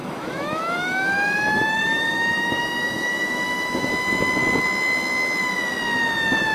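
A siren tone that winds up from a low pitch about half a second in, climbs to a steady high pitch and holds there, sagging slightly near the end, over a steady background noise.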